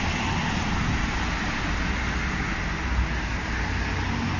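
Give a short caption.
Steady background rumble of distant road traffic.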